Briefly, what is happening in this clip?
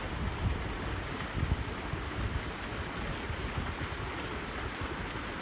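Steady rushing of choppy pool water, with wind buffeting the microphone in irregular low rumbles.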